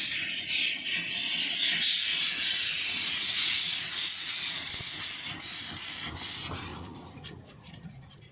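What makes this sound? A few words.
steam locomotive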